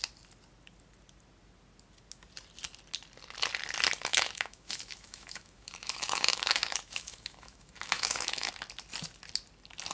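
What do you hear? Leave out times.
Clear slime packed with small heart-shaped charms being squeezed and kneaded by hand, giving a dense run of small clicks with each squeeze.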